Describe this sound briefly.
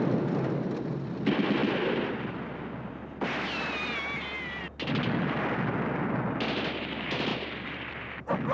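Battle soundtrack of sustained rattling machine-gun and rifle fire, changing abruptly at several edits.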